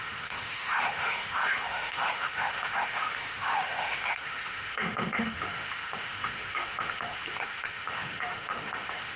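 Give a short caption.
Chopped onion and tender artichoke stems sizzling steadily in oil in a nonstick frying pan, while a wooden spoon stirs them and clicks and scrapes against the pan in spells.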